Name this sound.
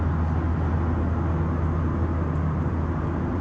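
metro train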